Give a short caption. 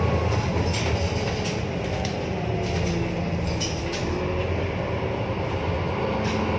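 Steady engine and road noise heard inside a moving city bus, with a low rumble and a faint wavering whine.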